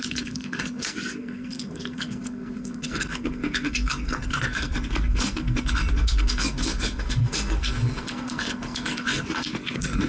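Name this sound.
food handling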